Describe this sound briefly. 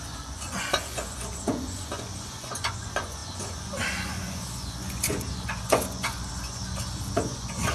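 Scattered metallic clinks and knocks as an exhaust manifold is worked by hand onto the cylinder-head studs and lined up with the exhaust flange.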